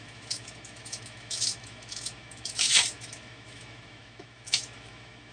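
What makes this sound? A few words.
foil wrapper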